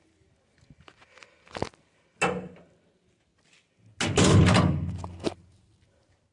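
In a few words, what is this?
squeegee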